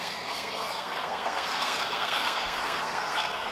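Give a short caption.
Handheld gas torch burning steadily with a continuous rushing noise as its blue flame is played over an engine block, heating the metal to drive moisture and oil residue out before priming.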